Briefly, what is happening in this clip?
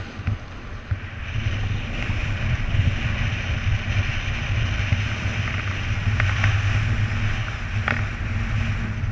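A snowboard sliding and carving over groomed snow, its base and edges hissing and scraping, with wind rushing on the microphone.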